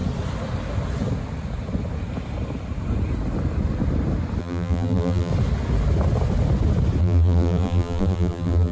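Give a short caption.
Waves breaking on a sandy shore, under heavy wind buffeting on the microphone.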